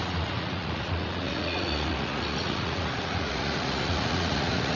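Steady low rumble with an even background hiss, no distinct strokes or knocks.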